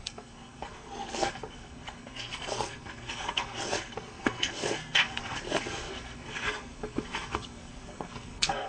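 Chopsticks scraping and clicking against a disposable soup bowl held to the mouth while the last of the soup is sipped and eaten: short, irregular scrapes and clicks, a few a second.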